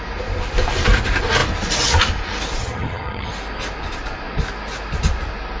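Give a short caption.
Small handling noises at a painting desk.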